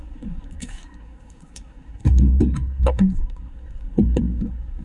Kulgade, Struer, Danmark - Sounds from a drainage pipe, Struer Harbor
Recorded with rode NT-SF1 Ambisonic Microphone, close up. Øivind Weingaarde
29 September 2022, 11:30